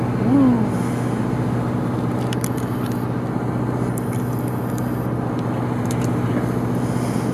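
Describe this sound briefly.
Steady low engine hum, an even drone with several overtones.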